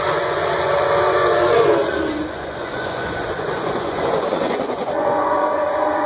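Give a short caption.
Amtrak Piedmont passenger train sounding its horn in several blasts at a grade crossing.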